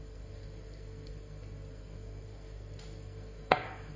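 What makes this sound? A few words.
spoon and bowl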